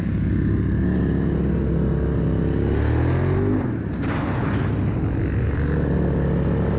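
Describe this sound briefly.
Aprilia SXV supermoto's V-twin engine with a titanium Akrapovic exhaust, running at full racing revs: its pitch climbs again and again under hard acceleration and falls away through gear changes and braking into corners.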